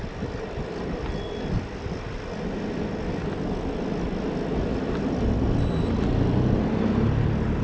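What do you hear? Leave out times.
Wind rush and road noise on a moving bicycle, with irregular low buffets.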